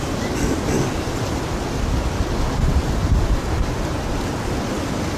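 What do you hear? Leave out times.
A steady rushing noise.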